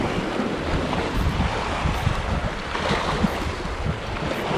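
Sea surf washing against shore rocks, with wind rumbling on the microphone.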